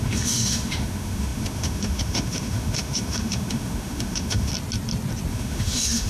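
Steel G-nib dip pen scratching over paper in quick hatching strokes, a faint rapid run of fine ticks coming in bursts of several a second. Two short rustles of the paper sheet being moved, under a second in and about six seconds in.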